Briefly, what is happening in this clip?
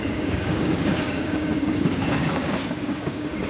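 Double-stack intermodal freight cars rolling past at close range: steady rumble of steel wheels on rail, with repeated clicking from the wheels and a steady low ring.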